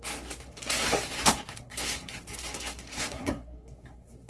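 Irregular rustling and clattering of objects being handled close to the microphone, with a sharp click about one and a half seconds in.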